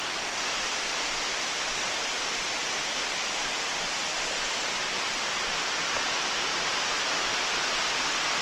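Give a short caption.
Steady, even rush of small waterfalls spilling down a rock cliff into a pool.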